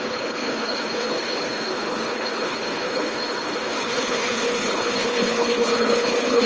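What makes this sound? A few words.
lathe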